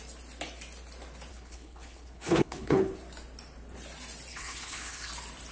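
Two knocks close together, then the kitchen tap turned on about three and a half seconds in, with water running into a metal cooking pot holding raw chicken fillets.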